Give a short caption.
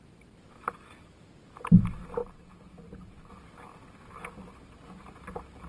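A canoe being paddled, heard from a camera mounted on the hull.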